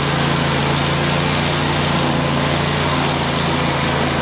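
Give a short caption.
Ventrac 4500K compact tractor's Kubota diesel running under load at steady speed, driving its Tough Cut brush mower deck through thick overgrown brush and grass.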